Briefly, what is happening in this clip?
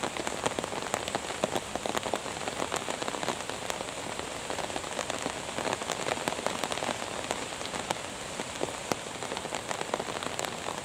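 Rain falling, the separate hits of many drops heard over a steady hiss.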